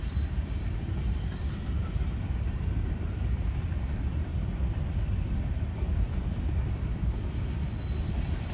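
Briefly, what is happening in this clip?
Freight cars of a manifest train rolling past: a steady low rumble of steel wheels on rail, with a few faint high wheel squeals now and then.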